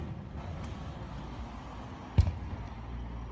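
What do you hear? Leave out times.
Aerial firework shells bursting.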